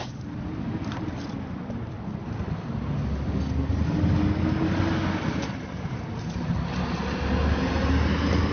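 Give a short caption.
Steel studded ATV tire chains clinking and jangling in irregular bursts as the links are handled and the hooks are fastened on the tire.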